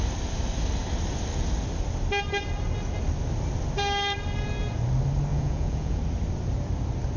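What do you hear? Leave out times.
Busy street traffic: a steady rumble of passing cars.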